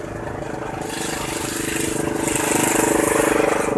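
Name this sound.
motorbike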